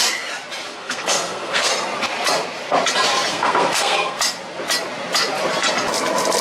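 Hand hammer striking a steel machete blade on a post anvil: a run of sharp metallic blows, roughly two a second and unevenly spaced, each with a short ring.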